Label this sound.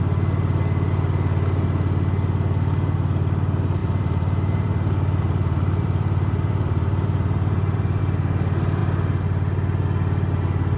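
lawn mower engine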